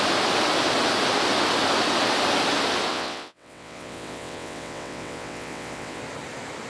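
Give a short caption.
Waterfall cascading over rock.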